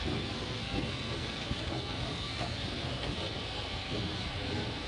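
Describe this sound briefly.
Automatic power-cord plug crimping and inserting machine running: a steady hiss of compressed air with quick, light clicks and clacks from its pneumatic stations.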